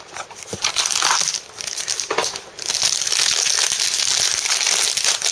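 Plastic wrapper of a trading-card booster pack crinkling as it is handled and opened by hand. Scattered crackles at first, then continuous crinkling from about halfway through.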